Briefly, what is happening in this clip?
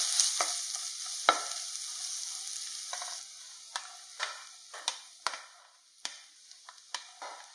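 Hot oil sizzling in a non-stick wok as sliced shallots and garlic fry, with repeated strokes of a spatula stirring and scraping the pan.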